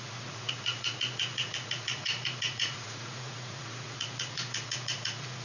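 Small metal parts clicking as they are worked by hand onto a tiny blade bait. There are two quick runs of sharp, ringing, ratchet-like clicks at about six a second: about a dozen clicks, then after a pause about seven more.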